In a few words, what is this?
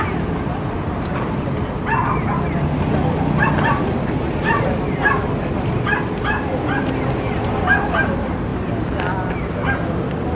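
dog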